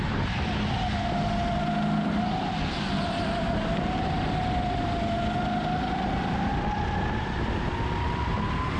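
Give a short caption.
Go-kart engine at racing speed.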